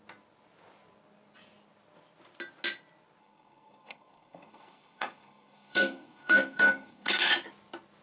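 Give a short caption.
Hand hammer striking a 9/16-inch slot punch being driven into a hot steel bar on the anvil.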